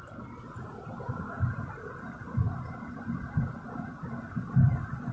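Inside a car cabin while driving: a steady low rumble of road and engine noise with a constant hum, broken by irregular low thumps every second or so.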